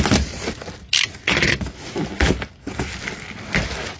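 Box cutter slicing through the packing tape on a cardboard box, then the cardboard flaps being pulled open, in a series of short, irregular scraping and rustling noises.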